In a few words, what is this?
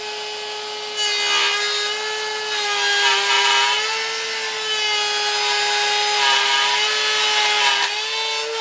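router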